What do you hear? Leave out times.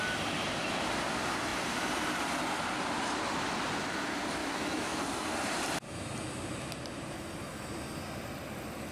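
Street traffic noise with a tram running past on its rails, a steady rumble of city vehicles.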